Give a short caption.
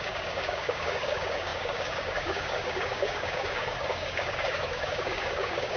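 Creek water trickling and running steadily, with a few faint clicks.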